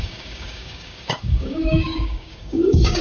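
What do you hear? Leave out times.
Badminton rally.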